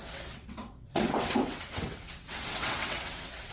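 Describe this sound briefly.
Clear plastic packaging bag crinkling and rustling as a blender pitcher is handled and pulled out of it.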